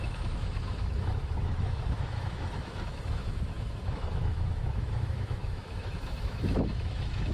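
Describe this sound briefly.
Steady low rumble of wind on the microphone and a moving fishing boat's engine, with water washing past the hull.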